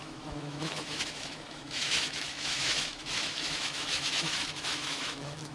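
Honeybees buzzing around a comb being harvested, a steady low hum, with a burst of rustling from about one and a half to three and a half seconds in.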